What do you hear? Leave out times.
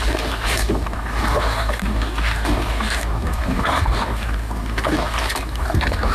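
Water lapping and dripping against a small paddle boat's hull drifting on a calm river, with many small clicks and splashes.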